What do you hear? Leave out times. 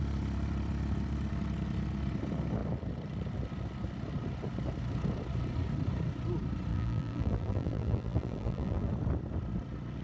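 ATV (quad bike) engine running with a steady low drone, its pitch shifting a little as the quad moves.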